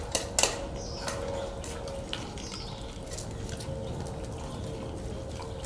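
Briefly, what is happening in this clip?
Metal dishes clinking: a serving pot and steel dog bowls knocking as the dogs are fed.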